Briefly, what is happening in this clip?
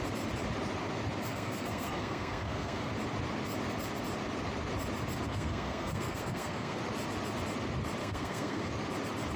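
Graphite pencil scratching across drawing paper in strokes as lines are drawn, over a steady background hiss.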